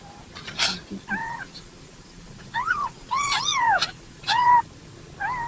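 Young kittens mewing faintly: about six short, high calls, each rising and falling in pitch, bunched together in the middle, mixed with a few sharp ticks.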